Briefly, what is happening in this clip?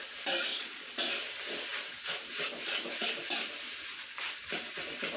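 Fried rice sizzling in a metal wok while a metal spatula scrapes and strikes against the pan at an uneven pace as the rice is stir-fried.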